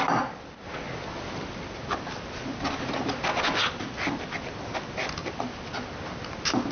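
Handling noises from an STI Guardian steel-frame 9mm pistol being turned over and worked at by hand: light rubbing and scattered small clicks, with one sharper click near the end.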